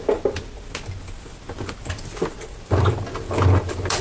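A few light clicks and taps as leather is handled under the presser foot, then a Janome Memory Craft 6700P sewing machine starts stitching faux leather about three seconds in, running with a low, rhythmic hum, with a sharp click near the end.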